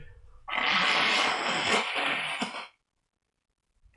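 A person blowing their nose into a tissue: one noisy blow lasting about two seconds, from someone with a head cold.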